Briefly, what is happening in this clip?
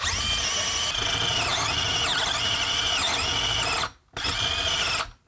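Power drill boring a spade bit through a wooden floor, the motor whining steadily with dips in pitch as the bit bites.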